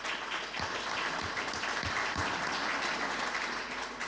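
Audience applauding, fading away toward the end, with a few sharp knocks in the first two seconds or so.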